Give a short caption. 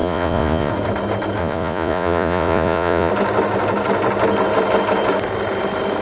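Electric home sewing machine running steadily at speed as it stitches along the edge of a folded fabric strap.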